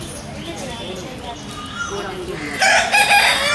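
A rooster crowing once, loud, starting about two and a half seconds in, over faint distant voices.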